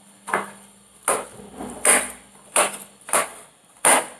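Steel spoon clinking and scraping against a stainless steel plate as it presses into soft roasted brinjal: about six sharp clinks, roughly one every three-quarters of a second.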